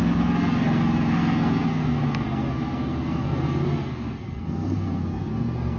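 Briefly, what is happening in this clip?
Rock buggy's engine revving under load as it crawls up steep slickrock.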